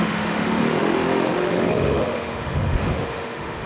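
A motor vehicle engine passing by, its pitch rising and then falling away over about two and a half seconds.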